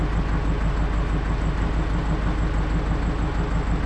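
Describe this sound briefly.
Boat engine idling steadily, a low hum with a fast, even pulse.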